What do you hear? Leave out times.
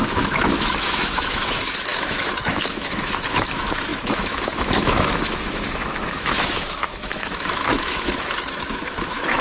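Mountain bike being ridden over a rough trail.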